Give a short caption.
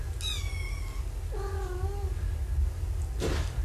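Month-old kittens mewing.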